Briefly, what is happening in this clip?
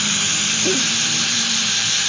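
Wire wheel brush spinning on a drill, grinding the surface of freshly poured concrete to erase initials, a steady harsh hiss.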